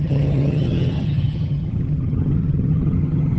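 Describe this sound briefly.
Several motorcycle engines running and revving across a dirt training ground.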